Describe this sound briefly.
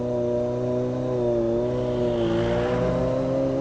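Kawasaki ZX-25R's 250 cc inline-four engine running.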